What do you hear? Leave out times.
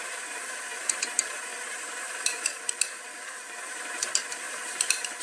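Electric stand mixer running steadily, its beater mixing cake batter in a stainless steel bowl, with scattered light clicks as it knocks against the bowl.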